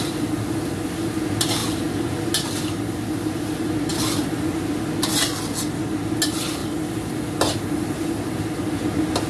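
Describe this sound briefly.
A spatula stirring diced potatoes in a non-stick wok.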